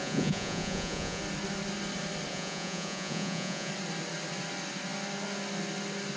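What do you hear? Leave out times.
Steady low hum of a large sports hall.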